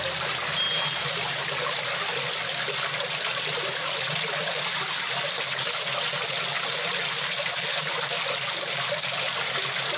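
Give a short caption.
Water trickling steadily from a small garden cliff-relief waterfall into a fish pond.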